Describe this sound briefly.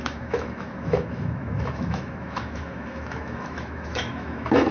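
Plastic cling film being pulled from its roll and crinkled over glasses, with scattered crackles and clicks.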